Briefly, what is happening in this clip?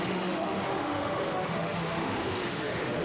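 Several race car engines running as the cars circle an oval track, their pitch rising and falling as they pass and throttle through the turns.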